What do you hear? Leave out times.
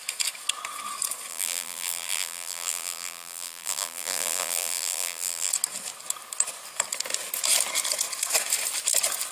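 Breadboard jumper wires being handled as their female connectors are pushed onto the header pins of an L298 motor controller board: irregular light plastic clicks and rustling.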